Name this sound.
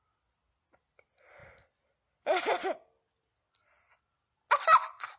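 human voice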